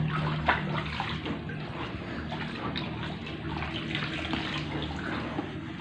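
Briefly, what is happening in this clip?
Water sloshing and splashing as someone wades barefoot through a shallow azolla-covered pond, with a few small splashes along the way.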